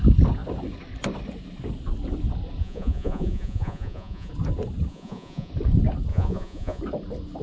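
Wind buffeting the microphone and water lapping against a small boat's hull, an uneven low rumble with one sharp click a little over half a second in.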